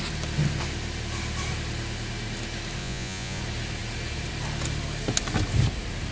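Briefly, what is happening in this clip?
A 2012 Toyota Corolla's 1.8-litre petrol four-cylinder engine idling steadily, heard from inside the cabin.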